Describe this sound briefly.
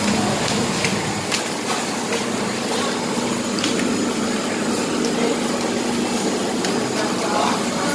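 Busy indoor market ambience: indistinct chatter of many people over a steady low hum, with a few sharp clinks and knocks scattered through it.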